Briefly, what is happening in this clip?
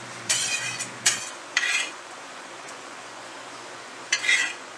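Metal spatula scraping fried brinjal slices off an iron dosa tawa and clinking against a steel plate, in about six short scrapes and knocks, over a faint steady sizzle.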